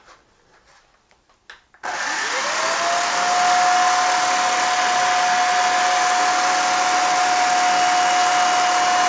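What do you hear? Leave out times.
Plastic clicks and knocks, one of them sharp, as a powered floor brush is fitted to a Vistefly V10 Pro cordless stick vacuum.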